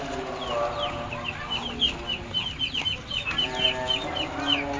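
Poultry calling: drawn-out clucking calls, and from about two seconds in a fast run of short, high, falling chirps, about five a second.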